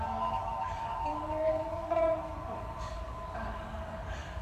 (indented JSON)
{
  "title": "Gruia, Klausenburg, Rumänien - Cluj, Fortress Hill project, emotion tube 1",
  "date": "2014-05-27 09:40:00",
  "description": "At the temporary sound park exhibition with installation works of students as part of the Fortress Hill project. Here the sound of emotions and thoughts created with the students during the workshop and then arranged for the installation coming out of one tube at the park. In the background traffic and city noise.\nSoundmap Fortress Hill//: Cetatuia - topographic field recordings, sound art installations and social ambiences",
  "latitude": "46.77",
  "longitude": "23.58",
  "altitude": "375",
  "timezone": "Europe/Bucharest"
}